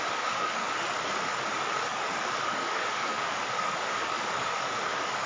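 Steady, even hiss of background noise with a faint, high, steady whine running through it.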